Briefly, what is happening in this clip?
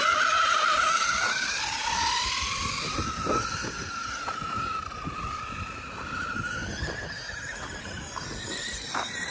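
Arrma Kraton 6S radio-controlled truck running flat out: the high whine of its brushless motor and geartrain, wavering in pitch.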